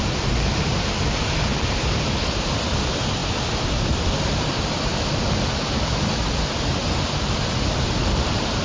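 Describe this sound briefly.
A large waterfall in full flow: heavy water pouring down and crashing into its plunge pool, a dense, steady rushing noise with a deep rumble underneath.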